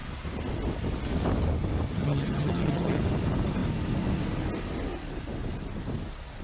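Motorcycle on the move in slow city traffic: engine and low wind rumble on the microphone, growing louder about half a second in and easing off near the end.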